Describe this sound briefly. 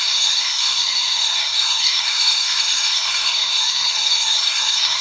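Sound decoder of a Trix H0 model BR 42 steam locomotive playing a steady steam hiss through the model's small loudspeaker.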